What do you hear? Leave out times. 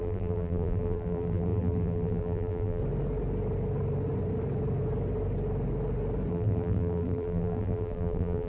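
Passenger ferry's engine running steadily at cruising speed: a loud, unchanging drone with a strong steady tone, over the rush of the churning wake.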